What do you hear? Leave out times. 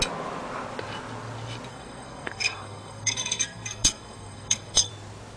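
Glass jar electrode cell on AC mains.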